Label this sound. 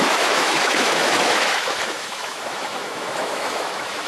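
sea waves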